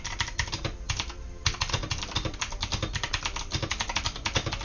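Fast typing on a Redragon K552 mechanical keyboard with Outemu blue switches: a dense run of sharp, clicky keystrokes with a short break a little over a second in.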